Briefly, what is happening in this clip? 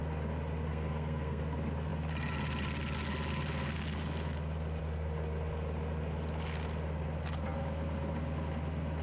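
Kioti DK40 tractor's diesel engine running steadily, driving a Woodland Mills WG24 PTO stump grinder.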